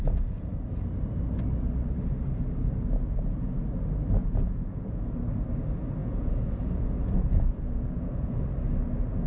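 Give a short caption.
Suzuki Ignis's 1.2-litre inline-four petrol engine and tyre rumble, heard from inside the cabin while driving, with a few short knocks.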